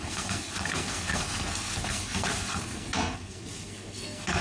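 Metal ladle scraping and clicking rapidly against a frying pan as chili beef is stir-fried and sizzles over a gas flame, with two louder clanks, about three seconds in and near the end. A steady low hum runs underneath.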